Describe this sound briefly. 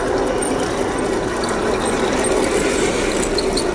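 The electric drivetrain of an HG P802 8x8 RC truck, a 550 brushed motor driving geared axles, whining steadily as it crawls slowly over rocks, with an occasional knock of tyres or chassis on stone.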